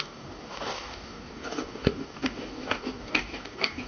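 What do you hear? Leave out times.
Close-miked eating of a shell-shaped macaron topped with yogurt cream and crunchy fruit-ring cereal: bites and chewing with many small, irregular crunches and crackles.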